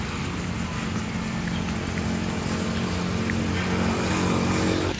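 A motor engine running with a steady low hum that grows a little louder, then cuts off abruptly about four and a half seconds in.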